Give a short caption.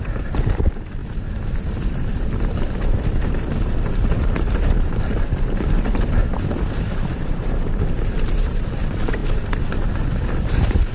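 Mountain bike riding over a rocky trail covered in dry leaves: a continuous rumble of tyres crunching over leaves and rocks with rattling from the bike, and wind buffeting the camera microphone.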